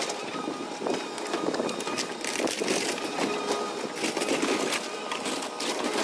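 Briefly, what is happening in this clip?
Wood-frame house being torn apart by a CAT excavator: timber and roofing crack, splinter and crunch in many sharp snaps over the steady sound of the machine working.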